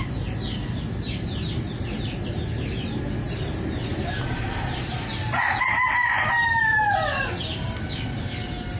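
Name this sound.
rooster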